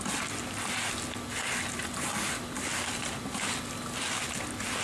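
A hand kneading and squishing minced mutton mixed with egg and breadcrumbs in a stainless steel bowl: soft, repeated swishing and rubbing strokes, about three a second, with a few faint clicks against the bowl.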